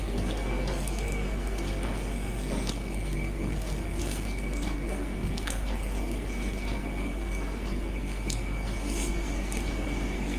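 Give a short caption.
Fingers mixing rice and curry on a steel plate, with eating: faint scattered wet clicks and squishes, over a steady electrical hum and a thin high whine.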